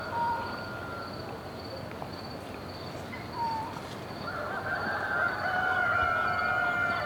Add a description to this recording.
Dawn (rooster) chorus on the riverbank. To the right are sounds from this side of the river and to the left you can hear animals (including donkeys) from the other side of the river. Occasionally to the right you can also hear the footsteps and rustling of a stray dog curious about the recording process. (Recorded w/ Audio-Technica BP4025 on SD 633)